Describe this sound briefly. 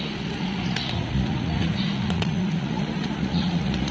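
A cat crunching dry kibble: irregular sharp crunches and clicks, over a steady low hum.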